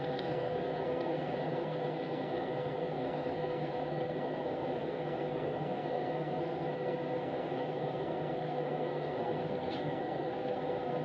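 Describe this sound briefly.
Highway coach's diesel engine idling while stopped, heard inside the passenger cabin as a steady hum with a faint whine.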